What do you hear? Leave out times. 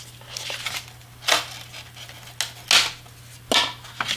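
Craft knife cutting through thick cardstock on a cutting mat.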